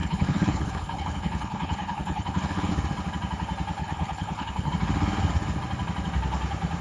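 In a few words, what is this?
motorcycle engine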